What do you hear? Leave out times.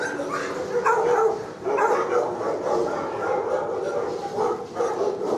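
Shelter dogs barking and yipping in their kennels, a loud, continuous din of overlapping barks with no pause.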